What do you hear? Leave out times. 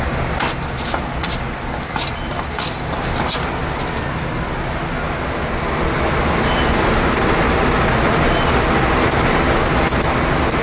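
Scattered clicks and knocks of handling.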